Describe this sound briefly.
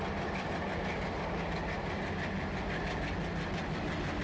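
ALCo WDM-3A diesel locomotive's 16-cylinder engine chugging loudly as it hauls a rake of passenger coaches past.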